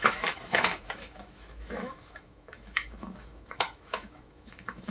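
Sheet of colored origami paper rustling and crinkling as small hands fold it and press the creases flat against a cloth-covered table. A cluster of crisp crackles comes in the first second, then scattered lighter clicks and rustles.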